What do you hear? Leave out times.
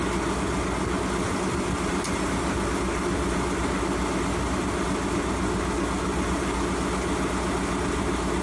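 JR Freight DE10 diesel-hydraulic locomotive idling steadily at close range, with an even, unchanging engine drone.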